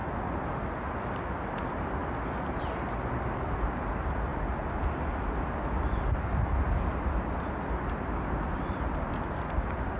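Steady outdoor background noise with faint, distant bird chirps now and then, and a single low thump about six seconds in.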